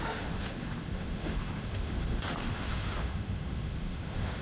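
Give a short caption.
Shallow water lapping and sloshing close by, with scattered small splashes and sharp knocks.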